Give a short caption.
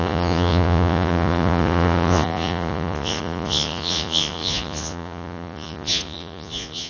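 Shallow river water running over stones, a steady rush.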